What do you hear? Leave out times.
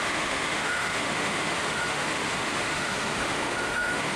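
Höfler 1500 CNC gear grinder running, grinding the teeth of a large gear under a coolant spray: a steady rushing noise with a faint high whine.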